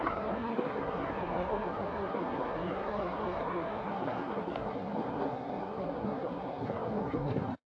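Shallow river running over rocks in a riffle: a steady rush of water with a few faint ticks. It cuts off abruptly about seven and a half seconds in.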